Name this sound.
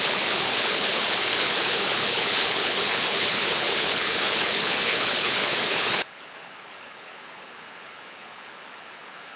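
waterfall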